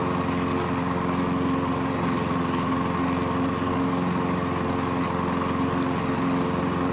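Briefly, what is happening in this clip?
Walk-behind push lawn mower's small petrol engine running steadily while cutting grass.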